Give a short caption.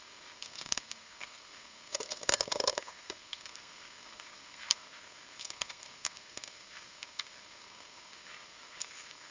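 Scattered small clicks, taps and short scrapes of a screwdriver driving screws into a laptop's plastic bottom cover.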